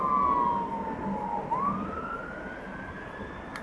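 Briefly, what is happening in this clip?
Fire engine's siren on wail.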